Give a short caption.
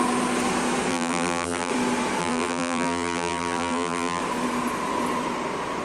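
Madrid Metro 2000B-series electric train pulling out of an underground station.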